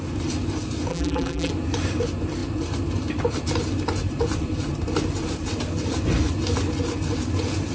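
Wire whisk beating thin, runny chocolate cake batter in a metal bowl: quick repeated clicks and scrapes of the wires against the bowl, over a steady low background hum.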